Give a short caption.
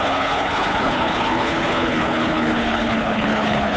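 Aprilia Tuono sport motorcycle's engine at track speed, heard from on the bike. Its revs sink and climb through the corners.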